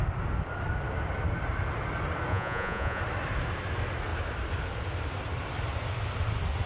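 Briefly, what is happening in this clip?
Airbus A320-214 airliner's CFM56 jet engines running as it rolls fast along the runway.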